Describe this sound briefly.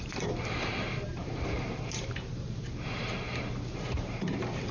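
A handful of light, sharp metallic clicks and ticks from a hex key working the pinch screw on a roller collar, loosening it so the collar can be slid into line.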